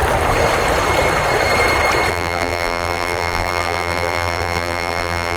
Merri Creek, Northcote, Victoria - Running creek and train tracks
This is recorded on the bank of the small Merri Creek, running through Northcote. Clear sunny spring day, there is a moment where the train squeeks around the bend, travelling slowly between stops.
Recorded using Zoom H4n, standard stereo mics.